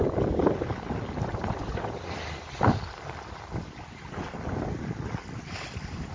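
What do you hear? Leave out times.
Wind buffeting the microphone and water rushing along the hull of a Cal 29 sailboat close-reaching in about fifteen knots of wind.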